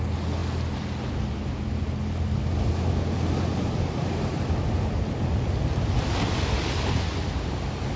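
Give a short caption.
Sea waves breaking and washing over a rocky shore.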